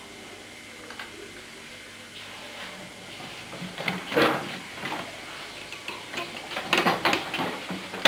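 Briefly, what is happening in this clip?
Children's voices in a small room, indistinct, with scattered knocks and bumps over a steady background hum.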